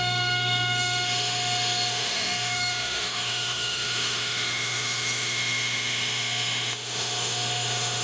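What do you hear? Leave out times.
A pneumatic nail gun fires a string of about ten sharp shots into plywood.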